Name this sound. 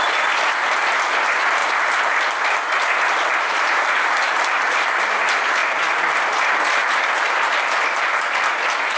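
audience applause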